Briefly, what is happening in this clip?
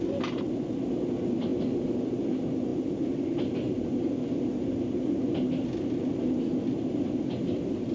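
Train running along the track, heard from inside the driver's cab: a steady low rumble with scattered short clicks. Late on, a brief hiss with a high ringing tone rises over the rumble.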